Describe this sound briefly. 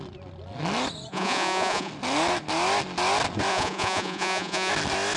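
Supercharged Holden VL Commodore doing a burnout.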